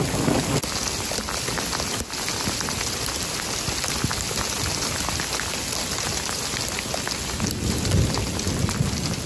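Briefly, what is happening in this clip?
Heavy rain with pea-size hail pattering on the ground, with many small sharp ticks.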